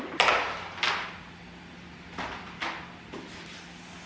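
A broom swept across a wooden floor in several short strokes, mixed with knocks of things being moved about.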